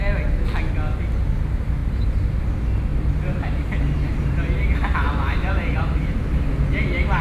Ciaotou Sugar Refinery, Kaohsiung City - In the Square
In the Square